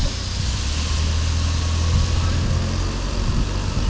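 A steady low engine hum, like a motor idling, with a faint hiss above it.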